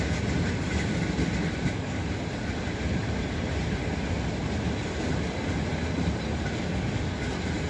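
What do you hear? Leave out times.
Passenger train rolling along, heard through an open carriage window: a steady rumble of steel wheels on the rails with faint rail-joint clicks.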